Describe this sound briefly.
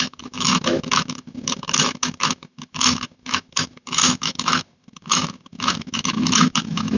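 A 3x3 Rubik's cube being turned by hand: quick, irregular runs of plastic clicks and scrapes as its layers are twisted while it is solved.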